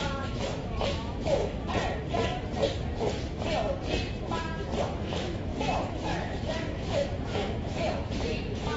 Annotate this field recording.
in the Park, Beat the foot, Many elderly people do aerobics, Zoom H2n MS+XY